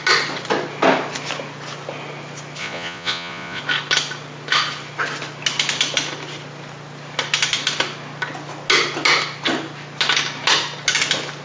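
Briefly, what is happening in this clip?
Click-type torque wrench ratcheting in short bursts of sharp clicks, pausing and starting again, as the main bearing cap bolts are run down and torqued to 70 foot-pounds.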